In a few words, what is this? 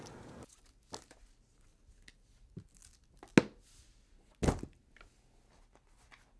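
paper handling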